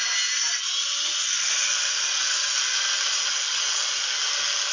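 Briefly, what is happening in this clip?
A power tool running continuously, a steady high hissing whine with a faint hum beneath it.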